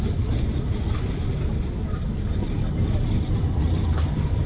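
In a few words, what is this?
street traffic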